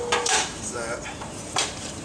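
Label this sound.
ladder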